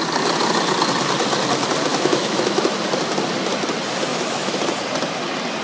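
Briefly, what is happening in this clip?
Gauge 1 model train running past on the track.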